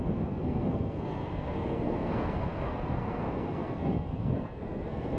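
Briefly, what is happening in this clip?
Airflow buffeting the camera's microphone in paraglider flight: a loud, steady rush of wind noise, heaviest in the low end.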